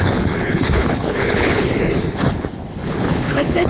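Footsteps in snow, an uneven series of short steps, with faint voices in the background.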